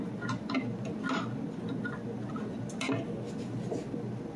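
Clear plastic juicer parts clicking and knocking as they are pushed and turned to fit onto the juicer, a part that won't seat. A few light clicks, then a sharper knock about a second in and a double click near the three-second mark.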